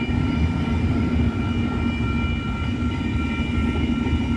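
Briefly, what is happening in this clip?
TranzAlpine passenger carriages rolling past over a level crossing with a steady low rumble, while the crossing's warning bells ring without a break.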